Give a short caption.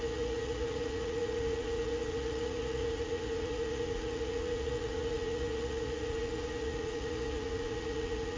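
A steady hum made of a few unchanging tones, like electrical mains hum, with nothing else heard.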